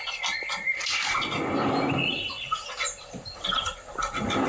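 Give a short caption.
Songbirds chirping on a television's soundtrack.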